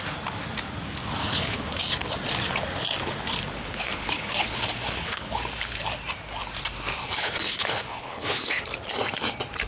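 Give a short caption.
Close-miked eating of tteokbokki rice cakes and fried foods in a thick spicy sauce: wet chewing and slurping with many short clicks, and a few hissing breaths through the lips.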